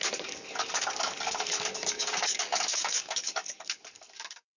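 Small metal engine parts and hand tools clicking and clinking as parts are fitted onto a small engine by hand. The sound cuts off suddenly near the end.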